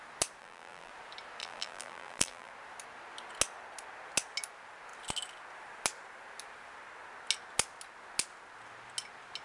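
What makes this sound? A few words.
ashtray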